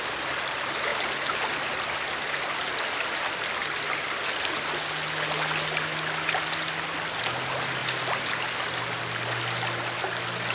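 River water flowing and rippling in a steady rush, with a faint low hum underneath that shifts in pitch a couple of times.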